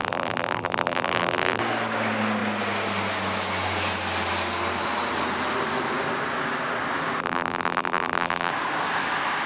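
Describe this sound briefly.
Airbus A320 jet engines whining as the airliner rolls past.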